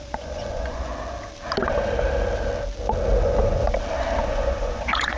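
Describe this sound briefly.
Muffled underwater sound through a submerged camera during a snorkel swim: a steady low hum of water, with scattered sharp clicks and knocks.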